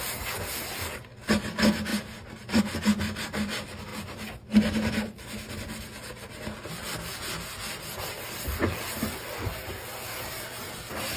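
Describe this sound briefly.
Sponge scrubbing a soapy stainless steel sink: a steady wet rubbing.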